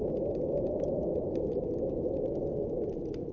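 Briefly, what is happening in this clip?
Wood fire crackling in a fireplace.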